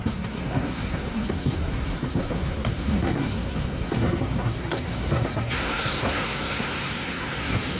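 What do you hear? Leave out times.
Double-headed steam train moving past.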